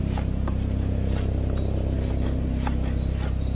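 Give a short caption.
Knife shaving the bark off a hazel spindle: separate short scraping strokes.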